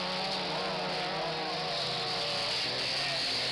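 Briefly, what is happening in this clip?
Autocross race cars' engines at full throttle on a dirt track, the pitch climbing and dropping again and again as they accelerate, shift and brake for the corners, with more than one car audible at once.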